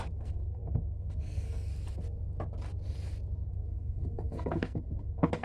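A plastic bonsai pot set down on a wooden turntable with a knock, followed by scattered clicks and rustles of handling over a steady low hum.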